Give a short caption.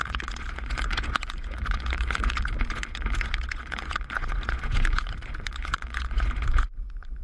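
Wind buffeting the microphone over choppy sea, with a low rumble throughout.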